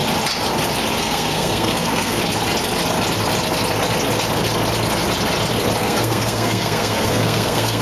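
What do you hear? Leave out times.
Steady rushing wind noise on the microphone over a parked truck's diesel engine running.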